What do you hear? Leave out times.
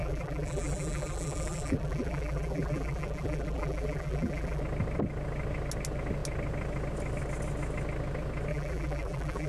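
A vehicle engine idling, a steady low hum with a few faint clicks.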